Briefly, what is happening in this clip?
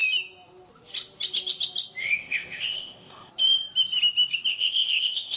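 Oriental magpie-robin singing a long series of varied phrases: rapid chattering clicks mixed with rising whistled notes.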